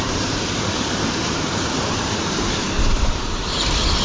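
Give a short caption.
Wind buffeting the microphone as a low, uneven rumble.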